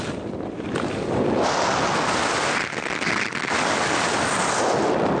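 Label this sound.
wind noise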